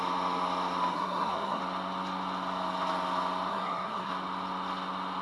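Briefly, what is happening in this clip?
PowerKing PK0915 5-inch self-feed wood chipper, its gasoline engine running steadily.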